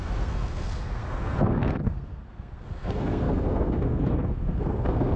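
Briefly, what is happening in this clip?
Wind noise from airflow over an action camera's microphone in paraglider flight.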